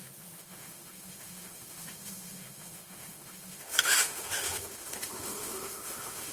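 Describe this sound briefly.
Fish curry simmering in a pan on a wood-fired clay stove, a steady bubbling.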